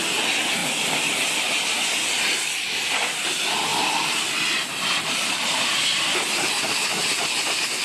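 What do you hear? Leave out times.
Pressure washer lance spraying a high-pressure jet of water onto a car's wheels, tyres and front bumper: a loud, steady hiss of spray that changes as the jet moves from one surface to another.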